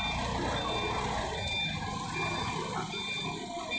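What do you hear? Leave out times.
Forklift engine running as it travels with a loaded pallet.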